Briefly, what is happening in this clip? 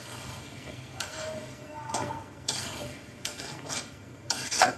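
Metal spatula stirring and scraping rice, lentils and potato around a wok, in irregular scrapes and clinks against the pan, with a faint sizzle of frying. The khichuri is being fried dry in its spices (the bhuna or koshano stage) before hot water goes in.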